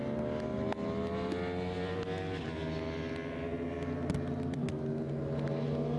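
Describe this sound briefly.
Superbike racing motorcycle engines heard from a distance, several at once.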